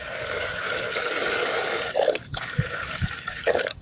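Milk pouring from a small carton into a plastic basin of milk: a steady splashing stream for about two seconds, then breaking into shorter spurts with brief gaps.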